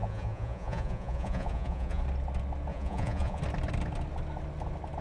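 Mitsubishi Pajero 4x4 heard from inside the cabin, its engine running with a low, steady rumble while the body and interior rattle and knock repeatedly as it drives over rough grassland.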